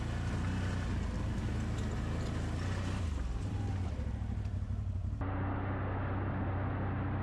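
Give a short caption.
ATV engine running steadily while riding over a gravel riverbed, with tyre and gravel noise.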